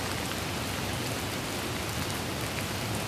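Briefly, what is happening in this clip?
Steady rain falling, an even hiss with a few faint drip ticks scattered through.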